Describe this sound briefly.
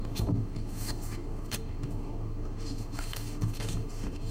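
Baseball trading cards handled by hand: faint scattered clicks and slides of card stock as cards are flipped and laid down.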